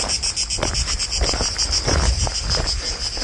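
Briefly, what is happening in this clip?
Insects chirring steadily, a high, fast-pulsing buzz, with a low rumble of wind on the microphone.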